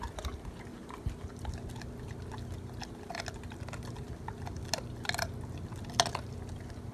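German Shepherd chewing a raw chicken drumstick: irregular wet crunches of bone, with a few sharper cracks in the second half.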